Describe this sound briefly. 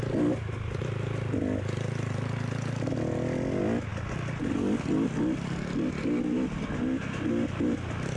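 Off-road dirt bike engine running as it is ridden along a dirt trail.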